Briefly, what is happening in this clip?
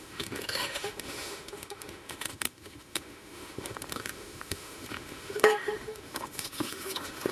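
Small twig fire of birch bark and kindling crackling in a Bushbox XL titanium wood-burning stove.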